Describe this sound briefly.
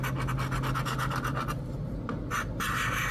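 A coin scraping the scratch-off coating off a lottery ticket in quick, repeated strokes, with a few short pauses between bursts.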